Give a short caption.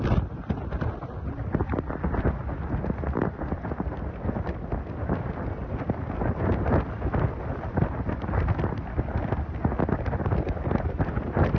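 Heavy wind buffeting on the microphone of a camera riding on top of a moving vehicle: a loud, crackling rumble without letting up.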